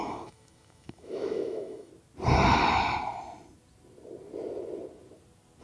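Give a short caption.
A woman breathing deeply and audibly.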